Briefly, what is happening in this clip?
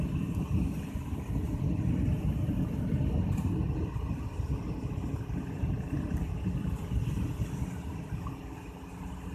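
Fishing boat's inboard engine running steadily underway, a low, constant rumble.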